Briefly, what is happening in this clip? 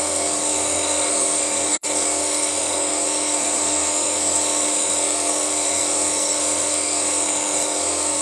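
Steady mechanical whine with a strong high hiss from the engine bay of a 2011 Toyota Yaris during an engine flush: the engine runs while flushing fluid is drawn from the hanging canister through the hoses into the engine.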